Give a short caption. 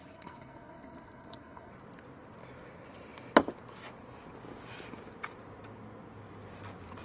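Close-up eating sounds: chewing and biting into fried chicken tenders, with wet mouth and finger-licking clicks.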